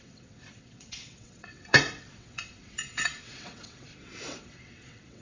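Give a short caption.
Cutlery clinking and scraping on dinner plates in a few scattered, short clicks.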